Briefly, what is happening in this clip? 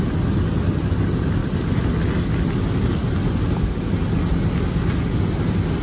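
Steady low rumble of heavy machinery, the diesel engines of mobile cranes running while they hold a suspended load.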